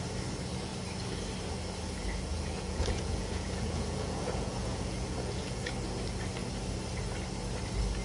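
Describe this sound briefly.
A man chewing a mouthful of burger close to the microphone, with a few faint wet mouth clicks, over a steady low hum.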